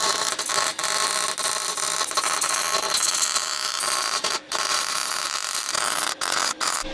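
MIG welder arc crackling as a bead is laid on square steel tube. It starts just after the beginning, breaks off briefly a little past the middle and twice more near the end, then stops.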